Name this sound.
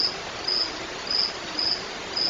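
cricket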